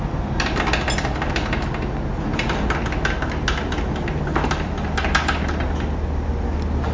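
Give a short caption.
Irregular sharp clicks and light knocks in short clusters, over a steady low hum.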